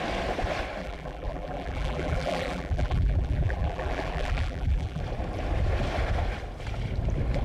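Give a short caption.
Wind rushing across the microphone in a steady hiss.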